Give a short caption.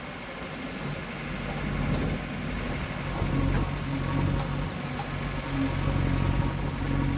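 Diesel engines of a backhoe loader and tractors running steadily.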